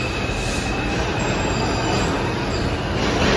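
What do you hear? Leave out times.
An R142-series subway train braking slowly to a stop at the platform: a steady low rumble of the cars with a thin, high wheel squeal.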